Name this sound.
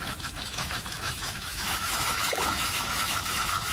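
fishing reel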